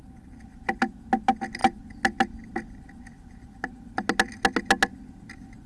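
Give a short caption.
Blue tit moving about inside a wooden nest box, working the moss and grass of its nest: bursts of sharp clicks and scratches.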